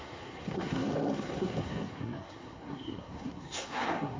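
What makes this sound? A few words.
truck engine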